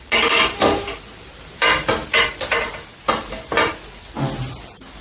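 Small plastic phone tripod being handled while its phone clamp is tried for fit: a run of irregular plastic clicks and clacks, the loudest near the start.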